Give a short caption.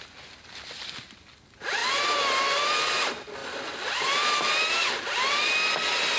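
Stihl MSA 161T battery-powered top-handle chainsaw triggered in about five bursts, each a whine that rises quickly to a steady pitch, dipping briefly as the chain bites into grapevine and brush.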